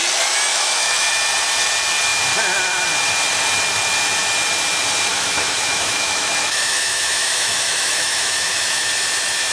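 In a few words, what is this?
angle grinder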